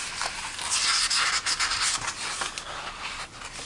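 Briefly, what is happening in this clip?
Hands handling a grid-page journal in a clear plastic cover: a card sliding out of and into the cover's pocket, with irregular rubbing, scraping and rustling and scattered light taps and clicks.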